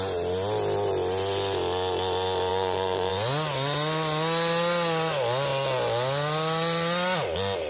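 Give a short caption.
New Paxton two-stroke chainsaw cutting into a tree trunk at full throttle. The engine pitch sags and recovers again and again as the chain bites into the wood.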